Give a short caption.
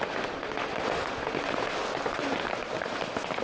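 A pack of mountain bikes riding off together: a dense, irregular crackle of sharp clicks and rattles from chains, gears and tyres.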